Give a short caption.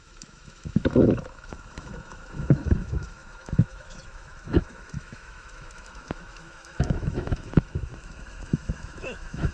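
Underwater sound picked up by a spearfisher's camera during a dive: irregular muffled thumps and knocks from water movement and handling, over a steady faint hum.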